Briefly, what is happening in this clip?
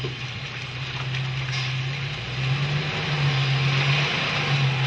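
Jeep Wrangler engine running under load as it crawls through a muddy water crossing.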